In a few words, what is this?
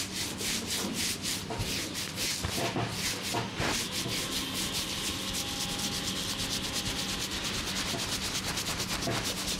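head massage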